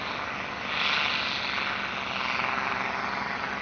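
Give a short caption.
Dodge Ram 3500 pickup's engine revving hard in repeated surges as it climbs through deep snow on 54-inch tyres.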